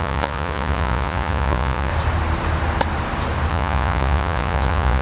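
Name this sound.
tennis racket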